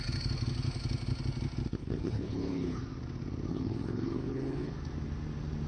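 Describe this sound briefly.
Motorcycle engine idling in a low pulsing rumble.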